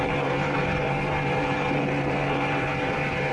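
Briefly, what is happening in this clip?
Vintage Ski-Doo snowmobile's two-stroke engine running at a steady cruising speed, heard close up from the rider's seat, its pitch holding level throughout.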